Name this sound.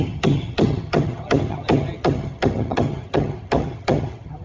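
hammer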